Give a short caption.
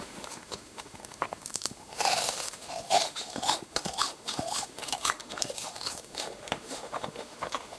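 Close-miked crunching as crisp, sugar-coated filled churros are bitten and chewed.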